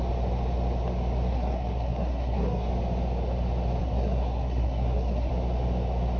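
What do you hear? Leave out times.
Steady drone of a Bombardier Dash 8-100's twin turboprop engines and propellers in cruise or descent, heard inside the cockpit as an even low hum under a rushing noise.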